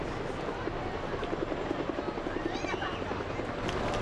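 Military helicopter rotors beating in flight, a rapid rhythmic thudding over a steady engine and rotor rush.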